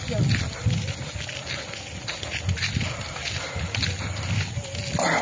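Footsteps on a gravel village road at a walking pace, with a brief louder noise about five seconds in.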